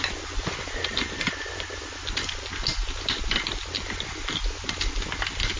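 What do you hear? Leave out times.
Scattered light metallic clicks and taps from a socket on an extension bar as a 12 mm cylinder head bolt on a Honda VFR800 V4 engine is turned loose by hand.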